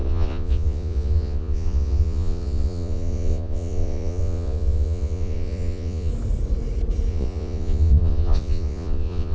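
Aerosol spray paint can hissing in long strokes with short breaks between them, as a black outline is painted.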